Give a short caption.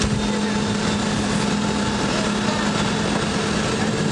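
Cabin noise of a Boeing 717 on its landing rollout, heard over the wing: its rear-mounted Rolls-Royce BR715 engines and the air rush make a steady loud roar.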